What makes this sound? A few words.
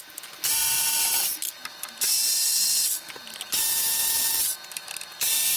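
electric screwdriver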